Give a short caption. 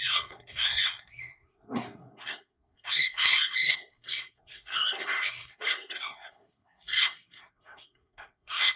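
A pair of African grey parrots calling in short runs of loud calls separated by brief pauses; the calls are those of a breeding pair, given as a mating call.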